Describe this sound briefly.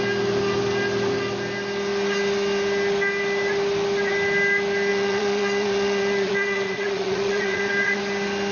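Haas CNC vertical mill's spindle running with a steady whine while a 3/8-inch ball end mill makes finishing passes over an aluminium paintball marker body, with coolant spraying.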